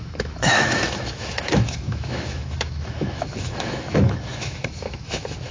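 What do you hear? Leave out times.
Steering-column U-joint being wiggled back and forth and pulled up off the steering rack's splined input shaft: scattered metal clicks and rustling, with a handful of louder knocks.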